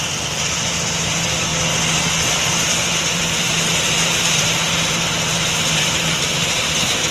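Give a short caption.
Swaraj 8100 combine harvester running steadily as it cuts and threshes wheat: a constant engine and machinery drone with a steady hum and a high whine.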